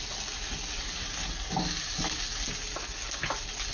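Frozen gyoza sizzling as they hit a very hot, dry frying pan, a steady high hiss with a few sharp clicks and taps as dumplings go in.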